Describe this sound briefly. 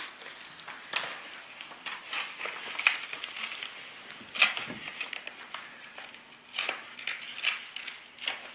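A large manila paper envelope being torn open by hand: a run of irregular rips and crinkles of stiff paper.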